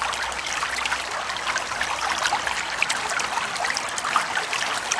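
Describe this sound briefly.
Shallow stream running over stones: a steady, bubbling trickle and babble of water.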